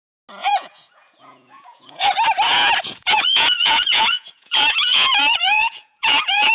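A tan puppy barking in quick strings of high, yelping barks that bend in pitch. A single bark comes first, and the strings start about one and a half seconds in with short gaps between them.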